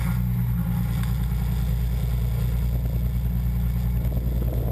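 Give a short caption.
Flat-nose school bus's engine running steadily.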